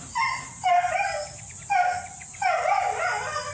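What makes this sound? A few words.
rooster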